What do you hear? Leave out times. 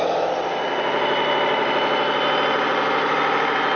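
Large RC model truck's engine sound.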